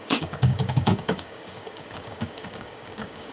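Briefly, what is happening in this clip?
Typing on the Tulpar T7 V20.5 gaming laptop's membrane keyboard.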